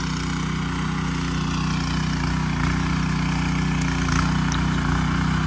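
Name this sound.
tiller engine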